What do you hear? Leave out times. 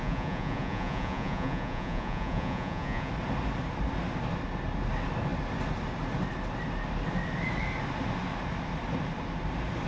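Diesel railcar running along the track at steady speed: an even rumble of engine and wheels on rail.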